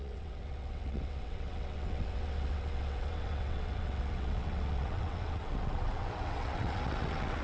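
2015 Subaru WRX's turbocharged flat-four engine running with a steady low rumble as the car rolls slowly at low speed, with some wind noise on the microphone.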